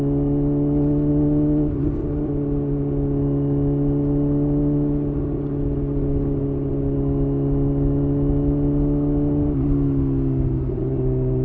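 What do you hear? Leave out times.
Exhaust note of a 2023 Kawasaki Ninja ZX-6R's inline-four engine through a Leo Vince exhaust while riding. The engine's pitch climbs slowly.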